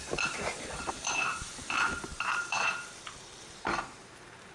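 A metal knife stirring and scraping in a frying pan, with a quick run of light clinks that ring briefly, then one louder knock about three and a half seconds in.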